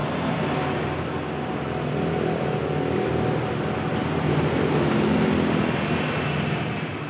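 An engine running steadily, its pitch drifting a little.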